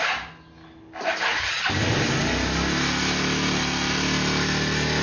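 Two short clicks, then the 1998 Arctic Cat 300's four-stroke single-cylinder engine cranking over on its electric starter for about four seconds, with the starter only working intermittently.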